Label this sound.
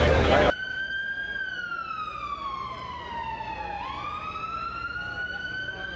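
siren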